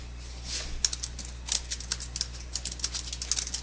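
Typing on a computer keyboard: a quick run of faint key clicks that starts about a second in and keeps going.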